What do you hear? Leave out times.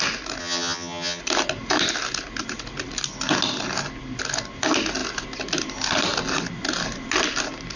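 Plastic 3x3 Rubik's cube being turned quickly by hand.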